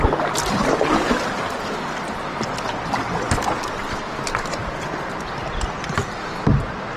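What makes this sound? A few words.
kayak paddle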